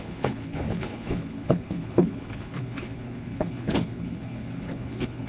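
Stiff khaki cotton trouser fabric being folded and pinched by hand at a sewing machine: rustling and several short knocks, the sharpest about one and a half seconds in and again about three and a half seconds in, over a steady low electric hum.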